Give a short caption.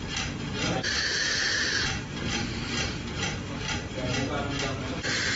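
A pull on a Vaptio Wall Crawler box mod with Throne tank: airy hisses of air drawn through the tank's airflow.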